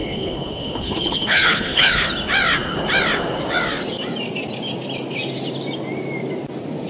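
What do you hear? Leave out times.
Woodland ambience.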